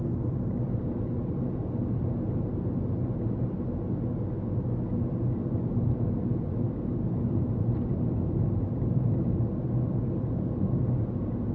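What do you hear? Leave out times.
Steady low rumble of a car's engine and tyres on the road, heard from inside the cabin while driving at about 50–60 km/h.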